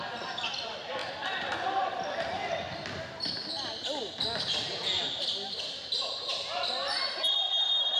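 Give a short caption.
A basketball being dribbled on a hardwood gym floor during play, with players and spectators calling out and the sound echoing around the gym.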